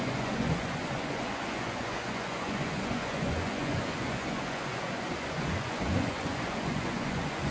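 Shallow river rapids rushing over rocks: a steady, unbroken noise of fast-flowing water.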